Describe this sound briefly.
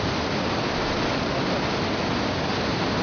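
Steady, unbroken rush of ocean surf.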